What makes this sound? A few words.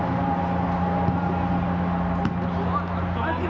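players shouting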